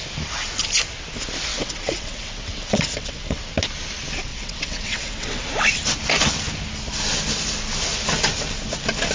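Chopped onions frying in oil in a pan over a wood fire: a soft sizzle with scattered sharp crackles and pops.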